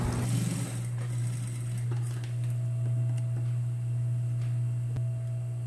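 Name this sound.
sewing machine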